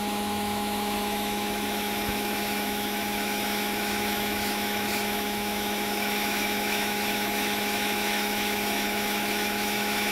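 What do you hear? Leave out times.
Hot air rework station blowing on a circuit board: a steady hum with a hiss of air, unchanging, as it preheats a surface-mount BIOS chip from a distance.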